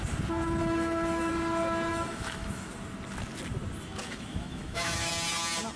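Lorry horns at a hairpin bend on a mountain road: one steady horn blast of under two seconds early on, then a louder, harsher blast of about a second near the end, over a low diesel engine rumble.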